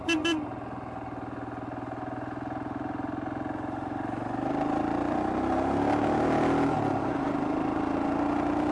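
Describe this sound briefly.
Royal Enfield Himalayan's 411 cc air-cooled single-cylinder engine pulling in a low gear after a downshift.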